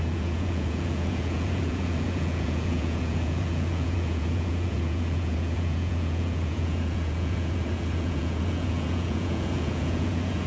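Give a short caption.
Steady drone of a DHC-6 Twin Otter's turboprop engines and propellers, heard from inside the cabin in level flight: an unbroken deep hum with a rushing hiss above it.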